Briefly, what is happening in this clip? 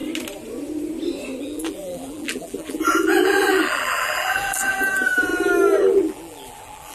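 Domestic pigeons cooing over and over in low, throaty, warbling coos.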